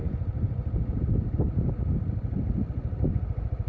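An engine running steadily with a low, rapidly pulsing rumble.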